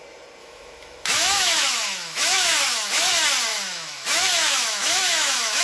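Knockoff 'Bosch' angle grinder running with no disc, switched on in six short bursts starting about a second in. Each time it whines up to speed and winds down with a falling pitch. It sounds noisy and off, which the owner puts down to its cooling fan being cracked.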